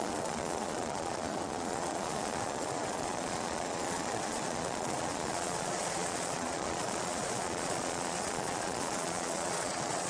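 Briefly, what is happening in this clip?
Engine and pusher propeller of an ultralight flying boat running steadily under power, mixed with a constant rush of wind over the camera.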